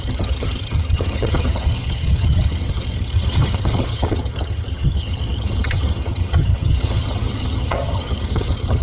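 Mountain bike riding down a rocky dirt trail: tyres rolling over dirt and stones and the bike rattling over bumps, with an uneven low rumble and a few sharp knocks, the sharpest about six seconds in and just before the end.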